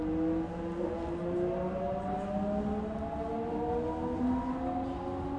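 Odakyu 1000 series electric train accelerating, its VVVF inverter and traction motors whining in several tones that rise slowly in pitch, over a low rumble of the wheels on the rails.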